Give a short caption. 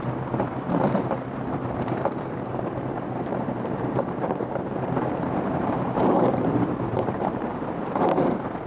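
Moist potting soil and a plant pot being handled while a succulent is repotted: rustling with a few short knocks and crackles, over a steady background hiss and low hum.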